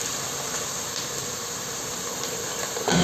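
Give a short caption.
Chopped onion, chili and tomato cooking in olive oil in a pot, with a steady soft sizzle.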